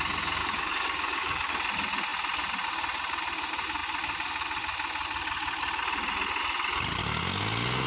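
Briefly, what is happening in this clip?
New Holland TT55 tractor's diesel engine straining to free the tractor, which is stuck in a muddy paddy field.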